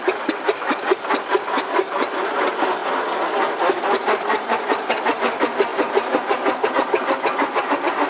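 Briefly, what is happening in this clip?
Early J. I. Case gasoline tractor engine running.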